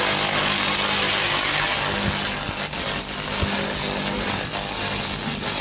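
Fiber laser cleaning beam scanning across rusted steel, a loud, steady hiss and crackle as the rust is burned off the plate, with a faint steady hum beneath.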